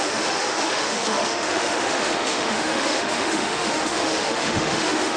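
Automatic glass-bottle washing machine running, with a steady hiss of water jets spraying into the upside-down bottles inside its chamber.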